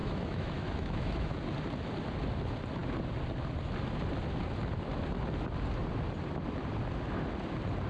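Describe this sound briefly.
Microburst storm wind blasting across a sailboat's cockpit, heavy wind noise on the microphone mixed with rain and rough sea. The noise is a steady, unbroken rush with no let-up.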